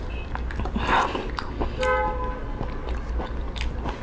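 Eating cooked spiny lobster: scattered clicks and cracks of the shell being pulled apart by hand, and chewing.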